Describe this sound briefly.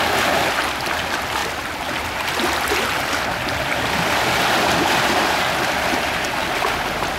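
Sea waves washing against the shore.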